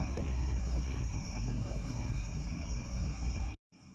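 A steady chorus of crickets chirping, over a low rumbling background. The sound drops out completely for an instant near the end, then the crickets carry on without the rumble.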